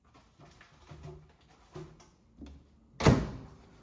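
Soft handling sounds of a food container being set inside a microwave, then the microwave door shut with one loud thunk about three seconds in.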